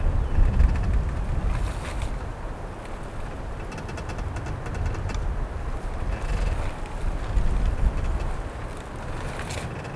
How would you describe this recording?
wind play in the brokem hut in the wood